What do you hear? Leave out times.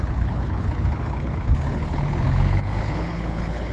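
City bus engines running close by, idling and pulling away.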